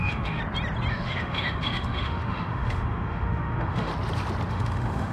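A flurry of short chirping bird calls over the first two to three seconds, above a steady low rumble; about four seconds in, a fish splashes at the water's surface.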